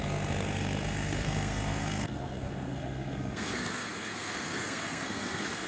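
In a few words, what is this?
engine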